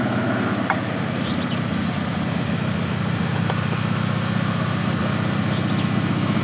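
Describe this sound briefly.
Floatplane's piston engine running steadily on the water, growing slightly louder as it approaches.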